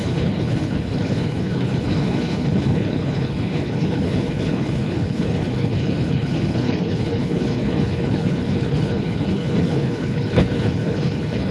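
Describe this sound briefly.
Jet engines and rushing air of a Boeing 737 heard from inside the passenger cabin on the landing approach, a steady loud noise.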